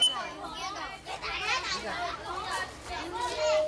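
Young children chattering, many voices overlapping.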